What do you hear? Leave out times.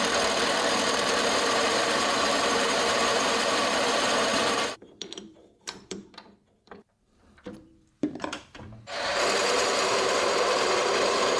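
Metal lathe turning a square ebony blank with a carbide insert tool.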